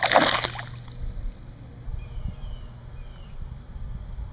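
Small largemouth bass released back into the pond: one short splash at the start, then low outdoor background with faint, repeated high chirps.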